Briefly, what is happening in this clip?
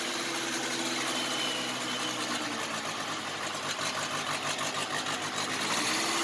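Pressure washer spray hissing against the backhoe.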